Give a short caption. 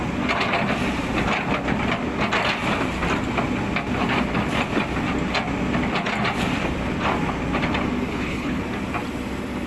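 Hydraulic excavator's diesel engine running under load while its bucket chops and crushes an old oil palm trunk into chips.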